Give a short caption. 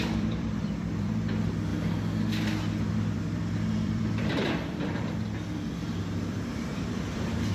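Diesel engine of a high-reach demolition excavator running steadily.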